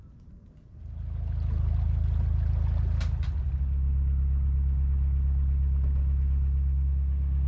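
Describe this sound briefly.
Narrowboat engine running steadily while the boat cruises, a loud, deep, even drone.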